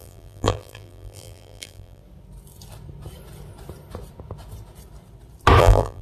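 Kitchen utensil handling: a single sharp knock about half a second in, like a spoon striking a bowl, then faint small clicks. About five and a half seconds in comes a louder half-second clatter as a bowl of choux dough is tipped into a frying pan.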